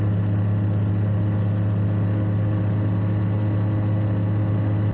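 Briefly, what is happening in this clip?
Argon 915iS gyrocopter's turbocharged Rotax 915 iS engine and propeller, heard from inside the cockpit.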